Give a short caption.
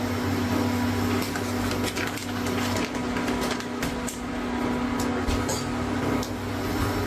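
Steady mechanical hum of a running kitchen appliance, with scattered light clicks and taps over it.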